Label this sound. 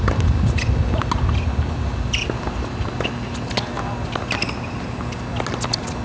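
tennis rally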